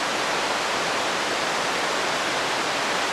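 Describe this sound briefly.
Waterfall rushing steadily, an even hiss of falling water with no breaks or changes.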